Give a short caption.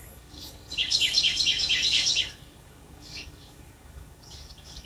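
A songbird singing.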